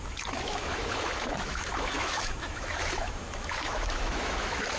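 Shallow sea water sloshing and splashing around a camera held at the surface, with irregular short splashes and no steady tone.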